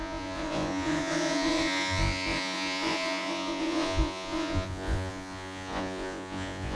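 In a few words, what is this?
drone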